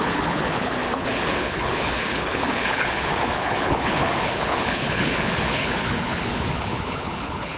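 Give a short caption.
Intercity express train of blue-and-white passenger coaches coming out of a tunnel and passing close at speed.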